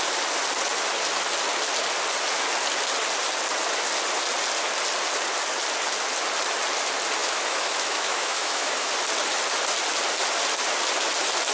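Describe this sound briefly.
Mild rain falling steadily on a roof and the ground, an even, unbroken hiss of drops with no let-up.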